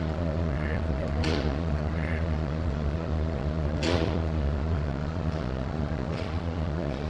Soundscapes > Urban
052 DMBPARK CONSTRUCTION-NOISES DUCKS PIGEONS
birds, construction, pigeons